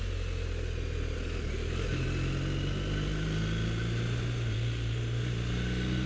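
BMW R1250RS boxer-twin engine running under way. Its note steps up a little about one and a half seconds in, holds, and shifts back down shortly before the end.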